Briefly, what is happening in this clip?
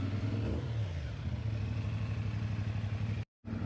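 CFMoto 450NK's parallel-twin engine revved several times, quick blips rising and falling.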